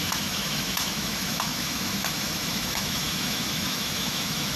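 Five sharp knocks, evenly spaced about two-thirds of a second apart, stopping about three seconds in, over a steady low rumble.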